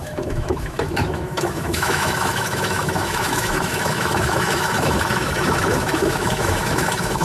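Metal tongs clicking a few times against a wire grill rack as fish are turned over a charcoal stove, then a steady hiss from about two seconds in.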